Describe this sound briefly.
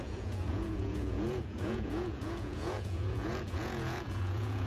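Max-D monster truck's supercharged V8 revving hard as the truck drives and turns on the dirt. Its pitch swings up and down over and over.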